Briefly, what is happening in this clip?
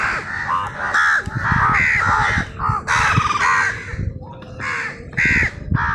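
A flock of crows cawing, many harsh calls overlapping almost without pause, with a couple of brief lulls.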